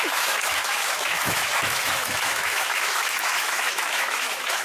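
Studio audience applauding, the clapping slowly dying down.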